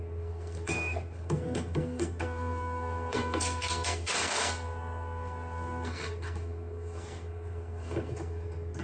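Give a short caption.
CNY portable computerised embroidery machine switched on for a test.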